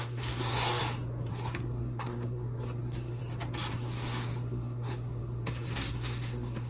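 Spice shaker shaken over a raw turkey in several short rattling bursts, seasoning sprinkling onto the skin, with hands rubbing it in between. A steady low hum runs underneath.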